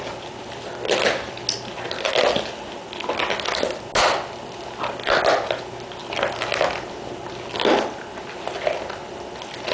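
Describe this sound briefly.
Black Labrador chewing a raw lamb ribcage.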